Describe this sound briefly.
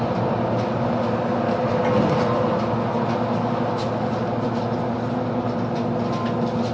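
Solaris Urbino 18 III Hybrid articulated bus on the move, heard from inside the cabin: a steady drivetrain hum and whine over road noise.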